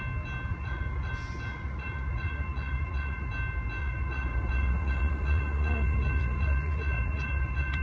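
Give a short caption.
Commuter train approaching from a distance.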